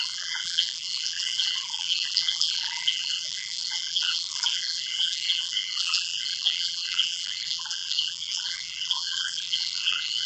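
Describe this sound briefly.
A faint, dense, continuous chorus of many short chirping animal calls.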